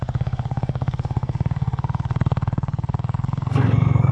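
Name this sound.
motorcycle engine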